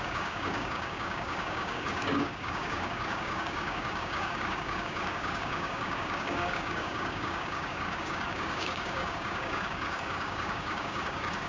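Heavy construction machinery, most likely the crane holding the suspended precast concrete section, running steadily. A single sharp knock comes about two seconds in.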